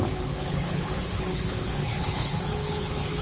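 Outdoor ambience: a steady low hum with a few short, high chirps scattered through it.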